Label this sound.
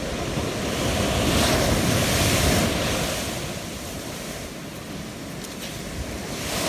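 ocean surf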